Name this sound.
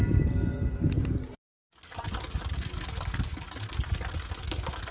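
church bell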